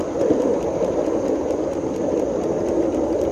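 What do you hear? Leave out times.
Small coal-fired 3.5-inch gauge LBSC Juliet live steam locomotive running steadily along the track, its working and wheels on the rails making a continuous mechanical chatter.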